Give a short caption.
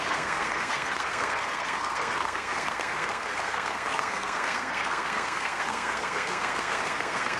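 A large audience applauding.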